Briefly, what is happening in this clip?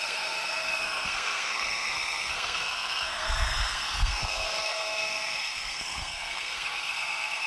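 Small 12-volt electric fluid pump running with a steady whine as it sucks engine oil out through a tube pushed down the dipstick tube.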